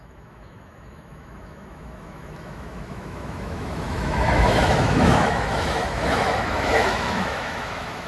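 Electric multiple-unit passenger train passing beneath the footbridge: its rumble and wheel noise on the rails build up steadily, are loudest about four to seven seconds in as it goes under, then begin to fade as it runs away down the line.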